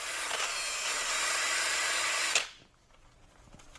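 Cordless drill spinning a rubber decal-remover eraser wheel against a wheel rim, rubbing off leftover wheel-weight adhesive: a steady abrasive hiss over a faint motor hum. It cuts off suddenly a little past halfway.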